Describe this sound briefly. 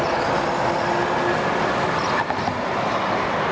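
Heavy road traffic passing close by: diesel trucks and cars with steady tyre noise on a busy road.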